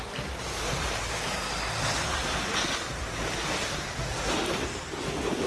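Loud, steady rushing noise with a fluctuating low rumble: wind buffeting the microphone, swelling briefly every second or so.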